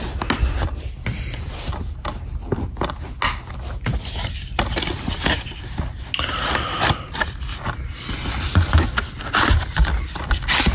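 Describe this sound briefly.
Plastic Blu-ray case being handled: a run of sharp clicks and snaps.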